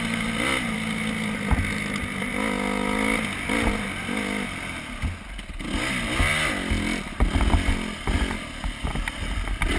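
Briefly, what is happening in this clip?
Dirt bike engine running under a rider on a trail, its revs rising and falling with the throttle.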